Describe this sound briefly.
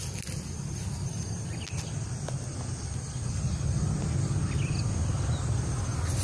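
Insects shrilling steadily in the garden vegetation.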